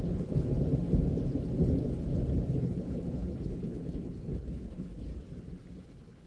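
Thunder rumbling over steady rain. The rumble swells a second or two in and dies away, and its low end cuts off suddenly near the end.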